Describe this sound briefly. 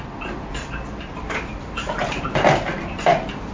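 Small hake brush dabbing and sweeping across watercolour paper: faint, irregular taps and scratchy strokes.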